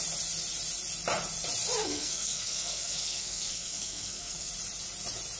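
Chopped green chillies dropped into hot oil in a steel pot, sizzling. The sizzle flares up sharply at the start and again about one and a half seconds in, then settles to a steady hiss.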